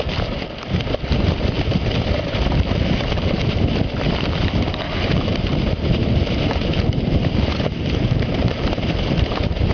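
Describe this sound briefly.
Strong wind buffeting the microphone of a GoPro mounted on a flying box kite: a loud, steady low rumble that swells and dips with the gusts.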